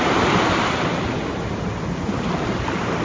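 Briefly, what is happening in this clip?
Small surf, waves of about 6 to 8 inches, breaking and washing up the shore.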